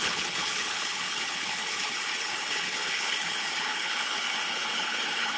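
Electric mixer grinder switched on right at the start, then running steadily at full speed as its steel jar grinds roasted, skinned peanuts into a coarse powder.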